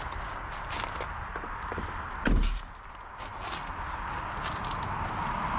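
The aluminum door of a Ford F-350 pickup shutting with one loud thump about two and a half seconds in. Footsteps crunch on gravel around it.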